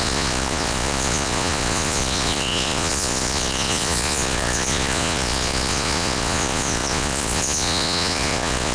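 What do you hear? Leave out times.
Bees buzzing in a garden while small birds chirp and twitter in short, high calls on and off.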